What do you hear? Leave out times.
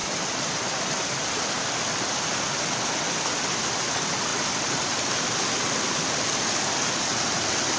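Spring-fed mountain stream rushing and splashing over rocks in a steady, even rush that grows slightly louder. The stream is running high and fast with rainy-season water.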